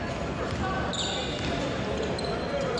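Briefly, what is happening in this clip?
A basketball being dribbled on an indoor court, the bounces echoing in a large gym hall, under the calls and shouts of players and spectators.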